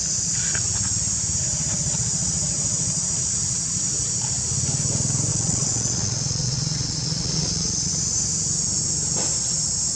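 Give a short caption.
Steady high-pitched chorus of insects.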